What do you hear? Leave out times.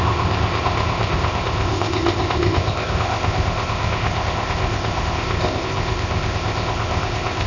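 Small diesel engine idling steadily with an even, rapid chug.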